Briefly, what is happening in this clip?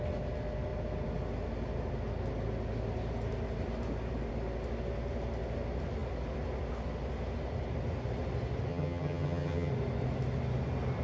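Scania DC09 five-cylinder diesel of a Scania N230UD double-decker bus running under way, heard from inside the passenger saloon as a steady low drone with road noise.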